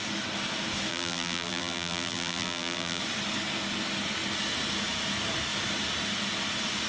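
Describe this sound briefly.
A 2001 Zelmer Wodnik 5 Profi System (619.5.B51E) washing vacuum cleaner runs steadily while its carpet-washing nozzle is drawn over a rug.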